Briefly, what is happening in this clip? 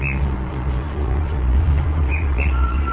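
Short, high-pitched chirps from a small animal, about six of them scattered through.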